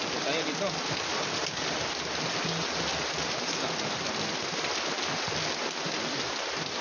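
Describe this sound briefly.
A steady, loud hiss that sounds like rain, with scattered voices from a crowd underneath.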